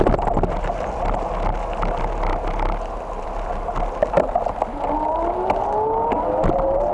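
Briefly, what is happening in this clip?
Bicycle being ridden over rough gravel and onto a paved street: a steady rumble of tyre and road noise with many sharp rattles and knocks.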